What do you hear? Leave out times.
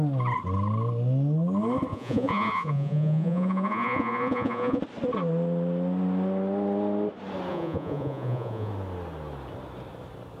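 Mazda REPU pickup's rotary engine.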